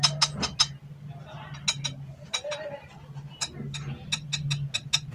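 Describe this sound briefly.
Irregular sharp clicks and light taps of a metal spoon against a ceramic plate as ketchup is dabbed on, over a steady low hum.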